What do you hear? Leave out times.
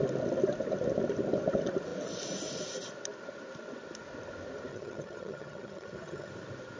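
Scuba diver breathing through a regulator underwater.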